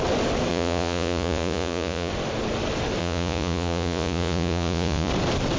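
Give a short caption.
Honda CBR600 sport bike's inline-four engine running at road speed under a heavy rush of wind on the microphone.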